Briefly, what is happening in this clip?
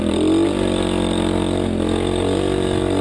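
A 110cc single-cylinder four-stroke pit bike engine running hard under load along a dirt trail.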